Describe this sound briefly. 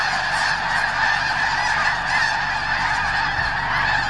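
A huge flock of snow geese calling all at once as it takes flight: a dense, unbroken din of high honking that holds steady throughout.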